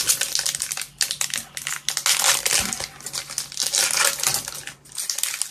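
Foil wrapper of a Pokémon TCG booster pack crinkling and tearing as it is opened, in quick irregular crackles with a brief pause about four and a half seconds in.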